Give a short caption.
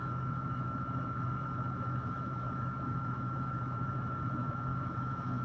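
Electric stand fan running: a steady low hum with a thin, steady high whine above it.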